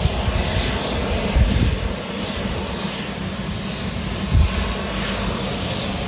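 Passenger aircraft engines running loud: a steady rush of noise over a deep rumble that swells now and then.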